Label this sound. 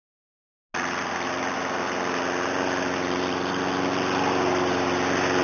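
snowcat engine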